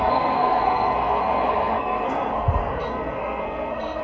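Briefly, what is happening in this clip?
O scale model freight train rolling past on three-rail track: a steady metallic rolling rumble of the wheels on the rails.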